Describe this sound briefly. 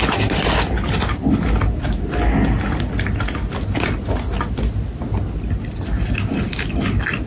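A person chewing crunchy curly fries close to the microphone, with irregular crunches.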